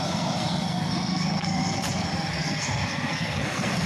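A truck engine running faintly in the distance as it drives away: a low, steady hum.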